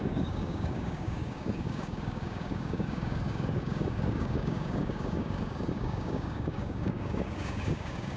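Wind buffeting the microphone of a moving motorcycle, over a steady rumble of engine and road noise.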